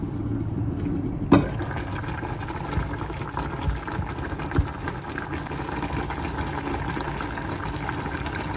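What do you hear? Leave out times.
Steady sound of running or bubbling water while cooking.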